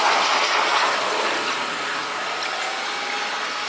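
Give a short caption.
Steady hum and hiss of airport ground equipment with a motor whine as a catering truck's hydraulic scissor lift raises its box body toward the airliner's door.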